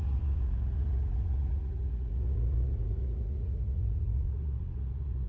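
Porsche 911 GT2 RS MR's twin-turbo flat-six idling, a loud, steady deep rumble heard close to the car.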